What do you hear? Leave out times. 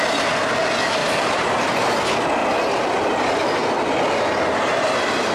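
Double-stack container train passing close by, its cars and wheels clattering steadily and loudly over the rails at the crossing.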